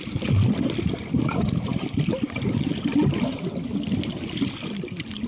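Water heard through a camera microphone held underwater: dense, muffled bubbling and sloshing, full of short low thuds and crackles.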